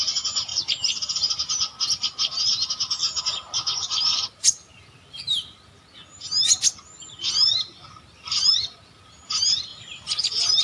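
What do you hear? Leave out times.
Small birds chattering in high, fast trills.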